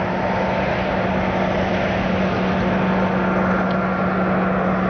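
Twin turbofan engines of an Airbus A300B4-622 freighter on landing approach: a steady rush with a low hum and whining tones, and a higher whine joining about three seconds in.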